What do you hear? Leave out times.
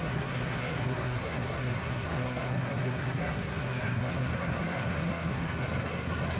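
Case IH Farmall 95C tractor's diesel engine running steadily as it works a front loader.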